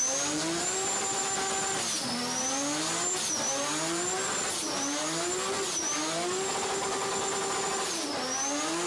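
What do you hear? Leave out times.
Turbocharged car engine revved again and again, with a high turbo whistle rising and falling with each rev.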